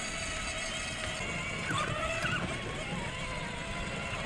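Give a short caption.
Electric drive motors and gearboxes of a 24V ride-on toy Toyota Hilux whining steadily as it drives, over a low rumble.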